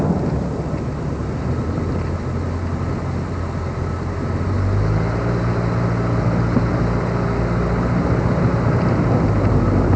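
Car driving on a paved road, heard from inside the car: steady engine hum and road noise. A steadier low engine drone comes in about four and a half seconds in and fades near the end.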